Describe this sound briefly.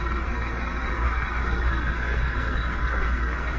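Model railroad diesel locomotives pulling a coal train slowly along the track, making a steady mechanical hum with higher drifting whines.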